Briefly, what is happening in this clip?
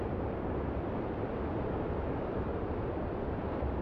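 Ocean surf breaking and washing in a steady, unbroken rush, with wind noise on the microphone.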